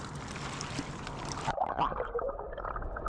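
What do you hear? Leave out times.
Lake water around an open-water freestyle swimmer, heard first above the surface.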